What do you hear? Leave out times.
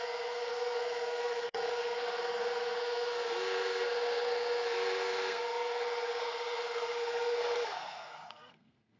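WLtoys 16800 RC excavator's electric motors whining as the boom and bucket move.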